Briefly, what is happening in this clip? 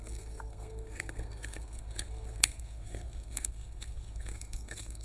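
Hand pepper grinder being twisted, cracking peppercorns in a quick run of small crunchy clicks.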